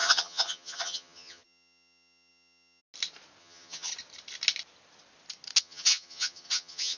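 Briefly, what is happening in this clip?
Metal hand tools clicking and clinking in quick, irregular runs as bolts and fittings are undone on the intake manifold of an Audi 5.2 V10.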